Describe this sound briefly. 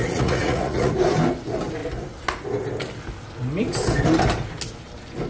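Raw goat meat chunks going into a hot pan of fried onion and masala, sizzling steadily, with a metal spoon knocking and scraping against the pan as the meat is stirred to coat in the curry base.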